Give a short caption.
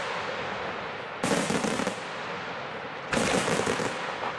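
Aerial firework shells bursting in a professional display.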